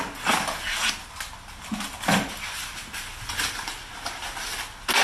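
Handling noises as a motorcycle charger is taken out and handled: scattered rustles and light knocks, with a louder knock about five seconds in.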